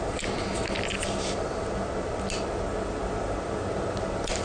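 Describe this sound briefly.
Light, scattered clicks and small scrapes of a thin metal tool on the plastic and metal parts of a model railway point as the retaining tabs are bent back.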